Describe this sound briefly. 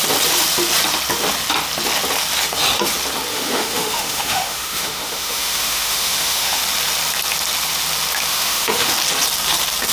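Spiced curry paste sizzling and frying in a kadai while a wooden spatula stirs and scrapes it, with the odd sharp knock of the spatula on the pan.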